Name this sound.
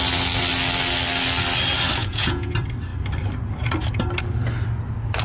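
cordless ratchet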